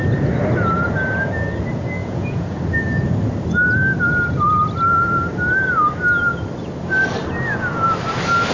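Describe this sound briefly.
A person whistling a slow, wandering tune in single held notes with small slides between them.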